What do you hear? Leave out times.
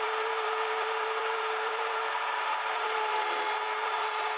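Wood router in a router milling machine running at speed with a steady high whine, its bit cutting into a small wooden block. This is the final cut on the last side, meant to free the inner cube. The pitch dips briefly a few times.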